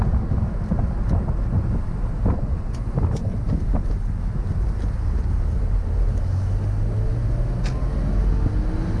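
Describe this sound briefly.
Wind buffeting the microphone in an open-top 2001 Porsche Boxster on the move, over the steady low drone of its flat-six engine.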